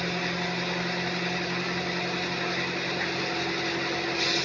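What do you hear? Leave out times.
Sawmill band saw running and cutting lengthwise through a teak log: a loud, steady mechanical roar.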